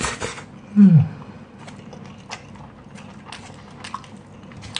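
A person chewing a mouthful of rice, with scattered soft mouth clicks and a plastic spoon scooping in a styrofoam box. A short falling hum comes about a second in.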